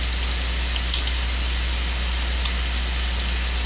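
Computer keyboard keys and mouse buttons clicking: a quick run of clicks at the start, a couple more about a second in, and a pair near the end. Underneath is a steady low hum.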